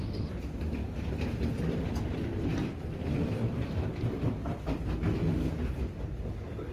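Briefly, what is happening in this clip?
Wheeled suitcases rattling and footsteps of a line of walking passengers, over a steady low rumble, with many small clicks.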